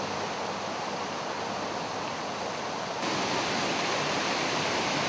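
Water pouring over a low concrete weir: a steady rushing, stepping up louder a little past halfway.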